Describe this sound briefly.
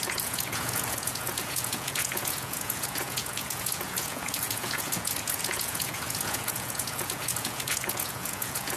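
Steady rain: a continuous hiss dotted with many small drop ticks.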